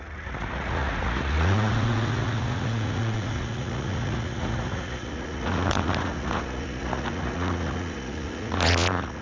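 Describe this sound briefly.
Model airplane's motor and propeller running, heard up close on board: a steady buzzing hum whose pitch steps up and down with the throttle.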